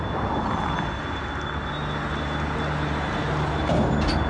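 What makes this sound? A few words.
train horn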